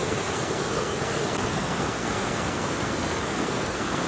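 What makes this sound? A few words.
waterfall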